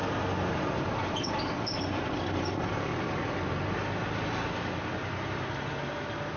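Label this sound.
train horn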